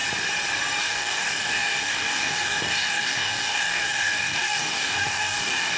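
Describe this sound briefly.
Steady machine-like whirring hum with several constant tones, holding even throughout, with a few faint soft knocks.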